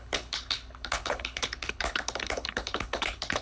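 Several people clapping their hands at once, a dense, uneven patter of claps out of step with one another.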